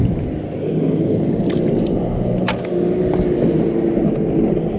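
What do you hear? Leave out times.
Low rumble of wind on the microphone over open water.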